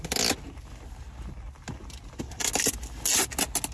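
Short scrapes and rustles of packing tape being picked at and pulled on a cardboard mailer box by a gloved hand, with a few small clicks near the end.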